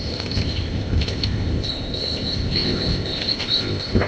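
A small bird chirping: a quick run of about ten short high notes, about four a second, starting about one and a half seconds in and stopping near the end, over a steady low rumble.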